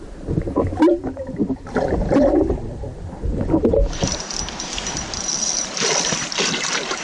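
Muffled underwater sound from a camera submerged in a river, with low sloshing and three louder thuds and gurgles. About three and a half seconds in it changes to open-air river water with light splashing at the surface, where a hooked sucker is being played on the line.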